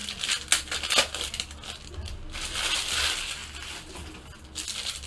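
Plastic wrapper of a trading-card pack crinkling as it is opened and handled, with scattered light clicks and taps of the pack and cards.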